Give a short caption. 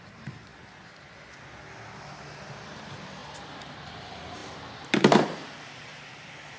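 Handling noise from tools and parts on a laptop display assembly.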